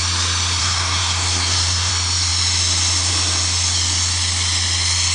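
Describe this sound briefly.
Sandblasting nozzle blasting abrasive against a forklift's painted steel body: a loud, steady rushing hiss over a steady low hum.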